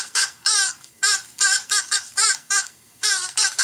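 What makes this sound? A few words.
laughter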